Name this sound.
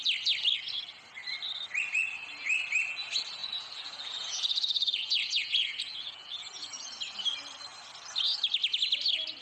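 bird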